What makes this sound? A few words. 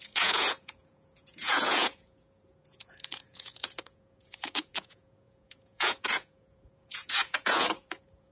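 duct tape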